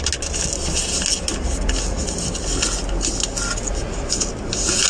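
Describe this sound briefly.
A sheet of A4 paper being folded by hand, crinkling and rustling as fingers lift an edge, reverse its creases and press the folds flat. It comes as soft, irregular crackles and scratches.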